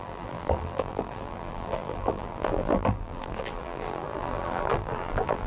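Volvo 480's bonnet being opened and raised: a run of short metallic clicks and clunks, bunched about two and a half seconds in, with a few more near the end.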